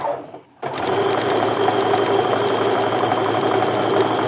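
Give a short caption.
Baby Lock domestic sewing machine running at a steady speed, stitching a quarter-inch seam through two cotton quilt strips.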